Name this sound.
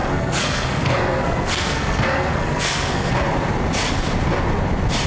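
road noise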